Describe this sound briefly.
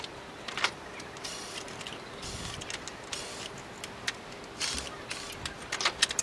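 Metal clicks, clinks and short scrapes as components are pulled off a printer power-supply circuit board and the loose metal parts are handled.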